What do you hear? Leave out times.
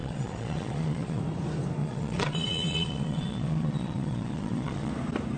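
A steady low drone, like a motor running.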